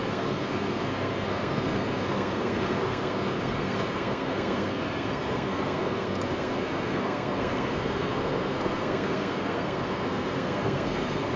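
Steady road and engine noise heard inside a moving car's cabin, an even rumble and tyre hiss that holds level throughout.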